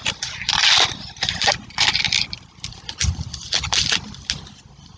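Small clear plastic container of beads being opened and handled: a quick, irregular string of light clicks and rattles from the beads and plastic, thinning out about four and a half seconds in.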